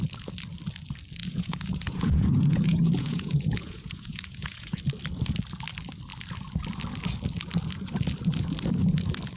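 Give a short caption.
Underwater sound from a camera held below the surface over a coral reef: a low rumble and gurgling of moving water with constant fine crackling.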